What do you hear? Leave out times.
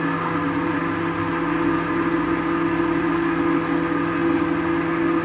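Westpoint juicer-blender's motor running at a steady pitch, blending a milky mixture of almonds, apple and dates in its jar.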